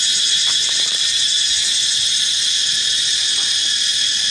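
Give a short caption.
A chorus of insects buzzing steadily and high-pitched.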